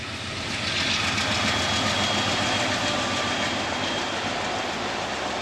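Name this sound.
passenger train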